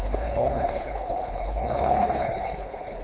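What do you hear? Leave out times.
Jeep Wrangler engine running at crawling speed as the Jeep climbs over rocks close by, growing louder as it passes overhead.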